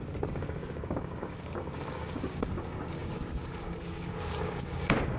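Fireworks going off some way off: scattered faint pops and crackles over a low steady rumble, with one sharp bang near the end.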